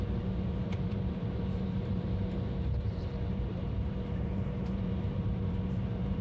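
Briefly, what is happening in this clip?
Steady engine and cabin noise inside an airliner taxiing on the ground: an even drone with a low hum and fainter steady whines above it.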